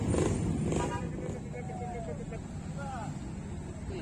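Road traffic of cars and motorcycles moving slowly through a steep hairpin bend, a steady low engine rumble, with people's voices and a few calls over it.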